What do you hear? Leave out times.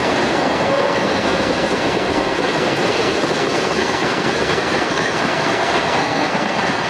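A long freight train of tank cars rolls past with a steady clatter of wheels on the rails.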